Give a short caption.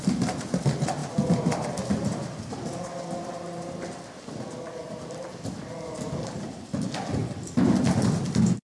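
Hoofbeats of a loose horse on the sand footing of an indoor arena, coming as dull thuds in groups as it passes.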